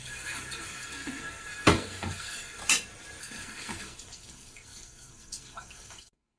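Washing dishes in a stainless steel sink: tap water running while ceramic plates are scrubbed and handled, with clinks and knocks of crockery against the sink, the two loudest about one and a half and two and a half seconds in. The sound cuts off suddenly near the end.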